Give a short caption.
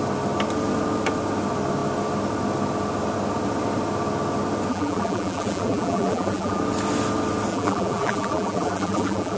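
Steady mechanical hum of a parked truck running, holding several constant tones without change.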